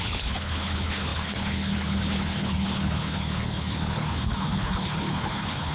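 Steady low engine hum, as of a motor vehicle running nearby, over an even outdoor hiss with a few light clicks. The hum breaks off with a low thump about four seconds in.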